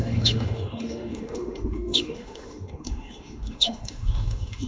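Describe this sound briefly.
Garden birds at a seed feeder: scattered sharp, high chirps.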